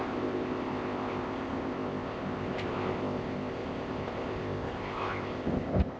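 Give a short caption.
Lotus Emira's supercharged V6 heard from inside the cabin on a light-throttle drive.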